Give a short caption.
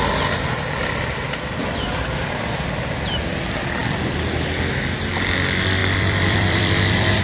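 Road traffic.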